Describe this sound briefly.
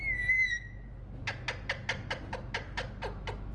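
Alexandrine parakeet calling: a short falling whistle.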